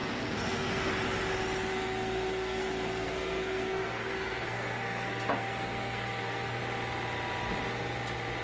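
Takeuchi mini-excavator's diesel engine running steadily as it digs, with a sharp knock about halfway through and another near the end.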